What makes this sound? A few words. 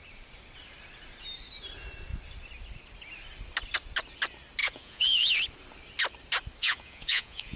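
bicycle ride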